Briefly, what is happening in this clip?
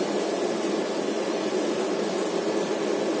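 Steady hiss of background room noise, with no distinct sounds.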